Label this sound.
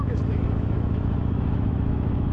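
motorcycle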